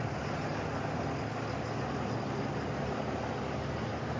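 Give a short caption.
Several diesel pickup trucks idling, a steady low engine sound.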